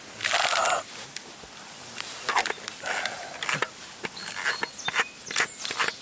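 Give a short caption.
Gloved hands handling a foil-wrapped insulated bottle and a cooking pot: irregular crinkling of the foil sleeve and rustling of jacket fabric, with scattered clicks and knocks.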